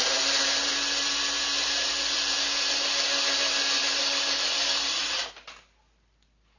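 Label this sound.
cordless drill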